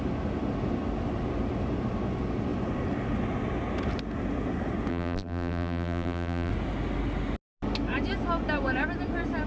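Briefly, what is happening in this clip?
Steady road and engine noise from a car driving slowly, heard inside the cabin.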